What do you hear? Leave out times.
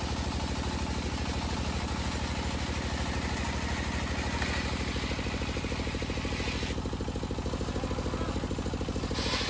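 Large engine-driven table circular saw running steadily, its blade ripping a teak beam. There is an even engine drone underneath.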